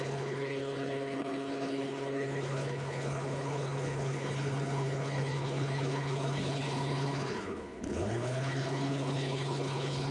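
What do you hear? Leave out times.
Stihl hand-held leaf blower running at full throttle with a steady high pitch.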